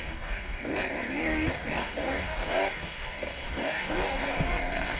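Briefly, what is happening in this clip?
Off-road dirt bike engine at race pace, revving up and down again and again, heard from the rider's camera with wind rumbling on the microphone and frequent knocks from the rough trail.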